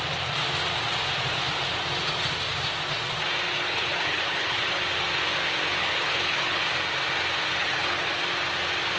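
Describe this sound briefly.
John Deere 4066R tractor's diesel engine running steadily under load while driving a rear-mounted rotary tiller through soil.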